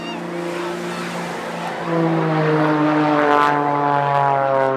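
Pitts Special aerobatic biplane's engine and propeller droning overhead. The drone grows louder about two seconds in, then slides slowly down in pitch.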